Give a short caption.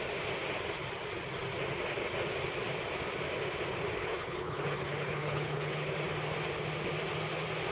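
Motorcycle engine running at road speed with wind rushing over the microphone; the engine note steps up and down in pitch a few times as the bike speeds up and slows through the curves.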